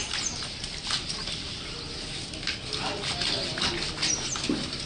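Wet splashing and patting during a Doberman puppy's bath: hands handling its soaked coat, and water and paws on a wet concrete floor, as scattered short clicks and splashes.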